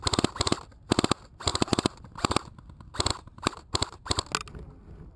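Airsoft rifle firing short rapid bursts, about nine of them, as suppressing fire; the firing stops a little over four seconds in.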